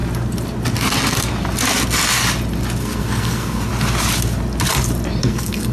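Paper towel crinkling and rustling as a raw pork loin is turned over on a metal sheet pan, in a few soft swishes, with a light knock about four and a half seconds in.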